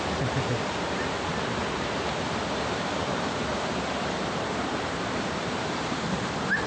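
Steady rushing wind in the trees and across the microphone, with a short bird chirp near the end.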